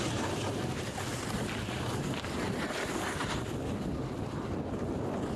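Steady rush of wind over the microphone mixed with the scraping slide of a snowboard over snow, as the rider and the following camera move downhill.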